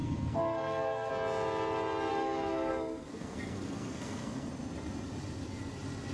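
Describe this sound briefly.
Norfolk Southern diesel freight locomotive's air horn sounding for a grade crossing.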